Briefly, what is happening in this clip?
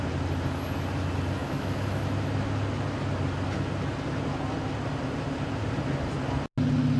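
Engines of emergency vehicles idling beside the stretcher: a steady low hum whose tones shift slightly.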